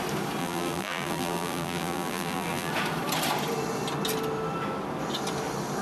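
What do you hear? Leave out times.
Jukebox record-changer mechanism working: scattered clicks and clunks over a steady whir as a record is taken from the stack and set on the turntable, ready to play.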